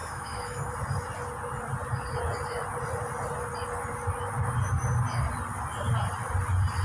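Steady outdoor ambience of insects chirping over a constant hiss, with low rumbles in the second half.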